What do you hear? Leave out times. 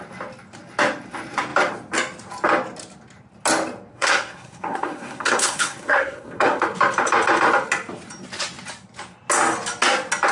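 An aluminum lawn chair being taken apart by hand for scrap: the light hollow frame and its plastic straps rattle, clink and knock against a metal cart in irregular bursts.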